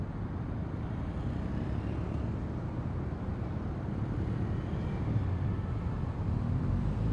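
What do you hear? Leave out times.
A group of motorcycles, mostly BMW adventure bikes and sportbikes, running together in a steady low rumble. It grows a little louder.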